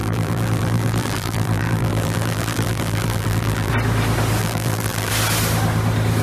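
Lobster boat's engine running steadily under way, a constant low hum, with the rush of wind and wake water over it. The rush grows louder about five seconds in.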